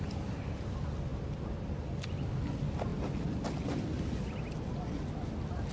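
Steady low wind rumble on the microphone, with a few sharp snips of scissors cutting green onion tops, about two seconds in and again around three to four seconds in.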